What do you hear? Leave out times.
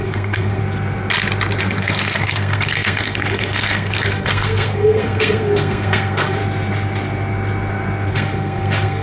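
Handling noises from sifting flour through a mesh sieve.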